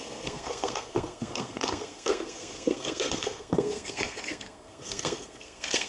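Plastic packaging crinkling and paper sheets rustling as hands rummage in a cardboard box, with irregular light clicks and knocks.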